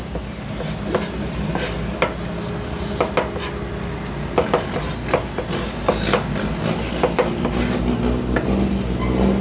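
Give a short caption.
Knife tapping and scraping on a plastic cutting board as conch salad is chopped and gathered, over the steady low running of a vehicle engine.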